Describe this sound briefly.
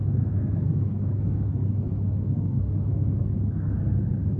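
Steady low room hum and rumble, even throughout, with no clear events over it.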